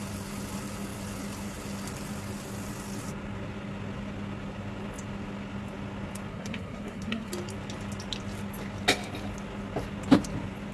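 Cooking oil poured in a thin stream into a nonstick pot on a gas stove, over a steady low hum. From about halfway, scattered small ticks as the oil starts to heat in the pot, with a few sharper clicks near the end.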